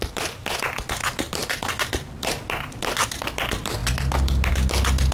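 Tap shoes' metal taps striking concrete in quick, irregular clicks of a tap dance. A low steady hum comes in about two-thirds of the way through.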